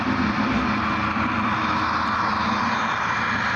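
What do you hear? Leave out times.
HO-scale model freight train, led by a BNSF diesel locomotive, rolling past close by.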